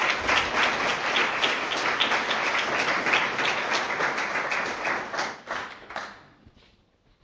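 Audience applauding, dense clapping that dies away about six or six and a half seconds in.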